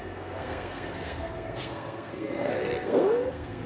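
Low background room noise, with a short gliding vocal sound from a person about three seconds in.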